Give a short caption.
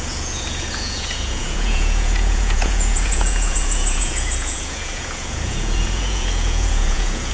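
Vehicle engine running with a steady low rumble that swells louder several times, with forest birds chirping over it.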